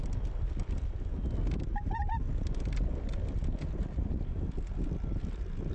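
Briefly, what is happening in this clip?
Strong headwind buffeting the microphone of a camera on a moving recumbent e-trike: a heavy, gusting low rumble.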